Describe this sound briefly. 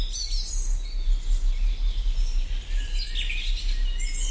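Small birds chirping and twittering throughout.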